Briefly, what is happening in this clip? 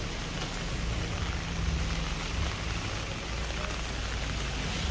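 Steady rain falling and pattering on hard surfaces.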